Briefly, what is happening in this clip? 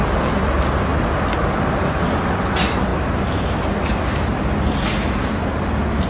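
Crickets or similar night insects trilling in one steady, high, unbroken tone, with a few faint ticks now and then.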